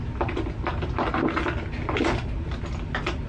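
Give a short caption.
Makeup products and containers being picked through and set down on a counter: irregular small clicks and knocks.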